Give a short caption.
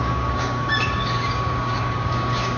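Steel-framed uneven bars, braced with cables, creak and click as a gymnast swings on them.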